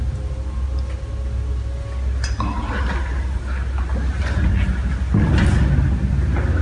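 Footsteps on steel stair treads with scattered knocks and light metallic clinks, over a steady low rumble.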